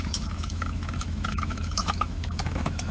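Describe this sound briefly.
Handling and rummaging noises as someone searches through things for a receipt: scattered clicks, taps and rustles.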